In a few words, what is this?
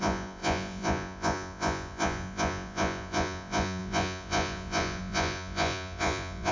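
hammer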